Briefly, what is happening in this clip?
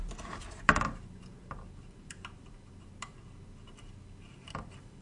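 Small handling sounds of circuit-board work on a wooden bench: scattered light clicks and taps of a printed circuit board and an axial capacitor being handled.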